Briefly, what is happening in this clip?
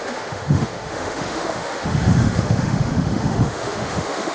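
Small sea waves washing steadily against a rocky shore.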